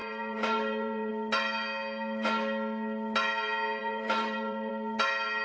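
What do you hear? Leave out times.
The Martinella.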